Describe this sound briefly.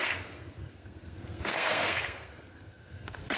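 9mm AR-15 short-barreled rifle fired semi-automatically.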